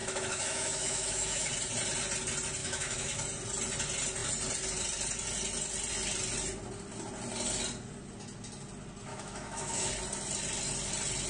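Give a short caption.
Wood lathe running with a long timber spinning on it and a hand-held turning tool cutting into the wood, giving a steady hiss of shavings over the hum of the machine.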